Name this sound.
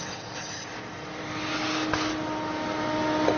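vacuum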